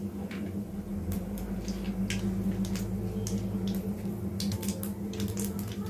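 Hot oil in an aluminium kadai sizzling and crackling, with scattered sharp pops that come more often in the second half, over a steady low hum.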